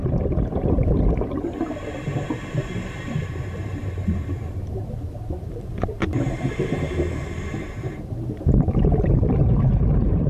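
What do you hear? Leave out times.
Scuba diver's regulator breathing heard underwater: short hissing inhales alternate with longer rumbling bursts of exhaled bubbles, about four breaths.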